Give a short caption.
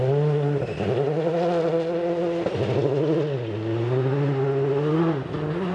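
Citroën C3 Rally2 rally car's engine revving hard along a cobbled stage road, the revs climbing and dropping several times.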